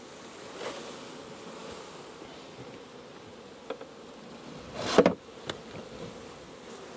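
Honeybee swarm clustered on the underside of a lifted wooden hive cover, buzzing with a steady hum. About five seconds in, a brief louder scrape as the cover is handled, with a few small clicks around it.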